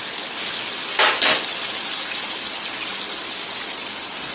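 Pig feet deep-frying in a skillet of hot oil, a steady sizzle of popping grease. Two sharp clicks come close together a little over a second in.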